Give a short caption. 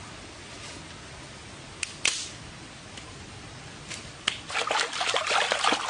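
Hands handling bundles of fern shoots and greens, with scattered sharp clicks and knocks. Water splashes and sloshes as the greens are washed by hand.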